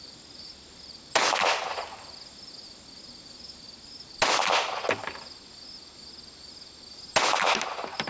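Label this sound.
pistol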